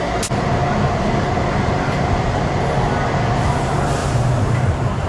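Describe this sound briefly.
Steady mechanical running noise of tire-shop machinery.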